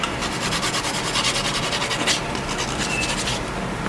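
Hand nail file rubbing back and forth in quick, even strokes across the end of a fingernail, smoothing the edges after electric-file work.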